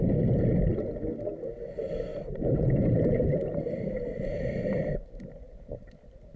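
Scuba diver's regulator exhaust bubbles heard underwater: two loud bursts of bubbles about two and a half seconds apart, one with each breath out, then quieter.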